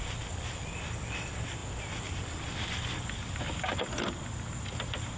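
A steady high-pitched insect drone over a low rumble, with a few sharp clicks about three and a half seconds in and again near the end.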